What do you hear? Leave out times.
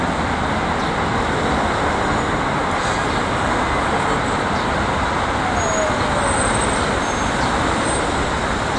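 Steady city street traffic noise, an even rumble and hiss with no single vehicle standing out, and a few faint, short high chirps above it.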